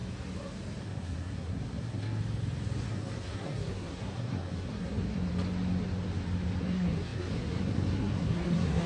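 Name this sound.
engine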